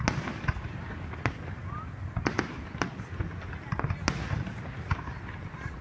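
Aerial firework shells bursting in rapid, irregular succession, a dozen or so sharp bangs over a steady low rumble.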